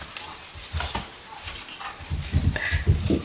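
Shiba Inu puppies moving about on paper pet sheets: irregular dull thumps with light paper rustling, the heaviest thumps coming in a cluster near the end.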